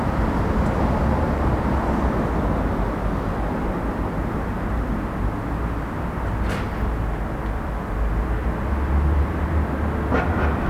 Brussels, Altitude 100, the bells
Bruxelles, les cloches de lAltitude 100